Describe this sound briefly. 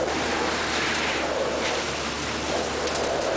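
Industrial vacuum hose sucking air and debris, a loud steady rush with a steady low hum from the vacuum unit underneath.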